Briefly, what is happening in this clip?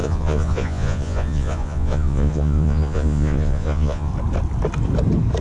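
Water splashing and lapping around a stand-up paddle as it is dipped and pulled through the water, in many small irregular splashes. A steady low rumble of wind buffets the microphone underneath.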